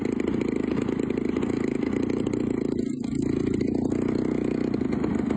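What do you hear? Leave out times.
Engine of a large RC aerobatic model propeller plane, hand-started by flipping the propeller.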